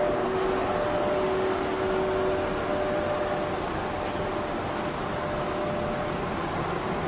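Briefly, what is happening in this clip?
Steady hum and hiss from the onboard equipment of a standing 24-series sleeper train, with two faint held tones in it.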